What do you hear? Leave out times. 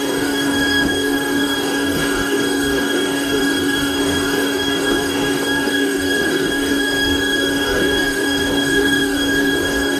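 Steady hum and whine of the Cessna 150's cabin sound picked up through the headset intercom during landing, with several unchanging tones.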